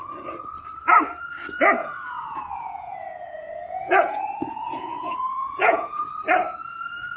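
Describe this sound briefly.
A dog barking in short, loud barks, about ten in all, during play.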